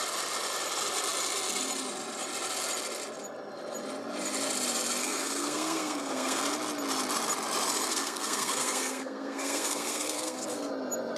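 Radio-controlled model tank driving: a steady grinding rasp of its drive gearboxes and tracks, with a motor whine that rises and falls repeatedly from about four seconds in.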